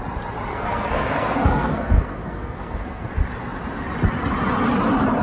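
Road traffic on a multi-lane street: the tyre and engine noise of passing cars swells about half a second in and again near the end. A few short low thumps sound through it.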